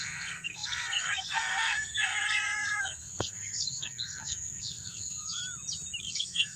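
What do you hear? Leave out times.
Outdoor bird chorus: many birds chirping and calling.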